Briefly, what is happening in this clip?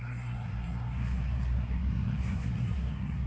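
Outdoor ambience: a few faint, short bird chirps over a steady low hum.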